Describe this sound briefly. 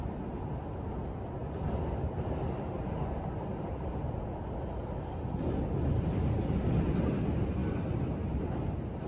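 R142 subway car running through the tunnel, heard from inside the car.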